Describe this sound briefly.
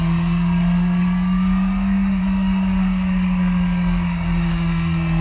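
Sport motorcycle engine at speed on a racetrack, heard onboard over heavy low wind rumble on the camera mic.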